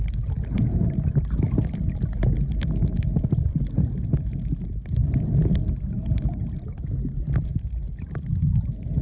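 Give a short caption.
Muffled underwater churning of water against a camera held below the surface, a heavy, uneven low rumble with scattered clicks and crackles throughout.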